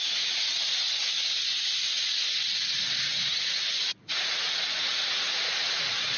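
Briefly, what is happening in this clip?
Steady hiss of a waterfall in flood spate, with heavy water pouring and crashing onto rock, swollen by torrential rain.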